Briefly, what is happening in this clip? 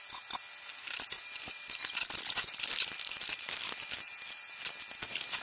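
Irregular scratching and crackling with small sharp clicks.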